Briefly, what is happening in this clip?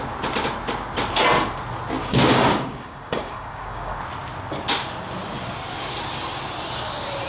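Pop-top truck camper roof lid being lowered, with light clicks and knocks.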